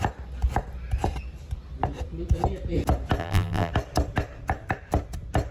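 Cleaver chopping garlic cloves on a thick wooden chopping block, with sharp knocks of the blade striking the wood. A few slow strokes come first, then about two and a half seconds in they quicken to a steady four or five a second.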